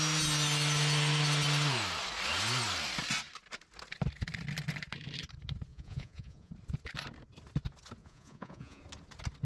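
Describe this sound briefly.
An electric power tool runs steadily with a hissing, abrasive noise as it works a steel repair plate.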